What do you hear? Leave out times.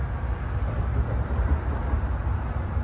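A train going by.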